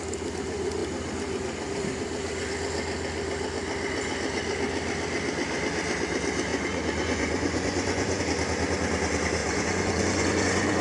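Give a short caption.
Pakistan Railways ZCU30 diesel-electric locomotive running under power as it hauls an express train past.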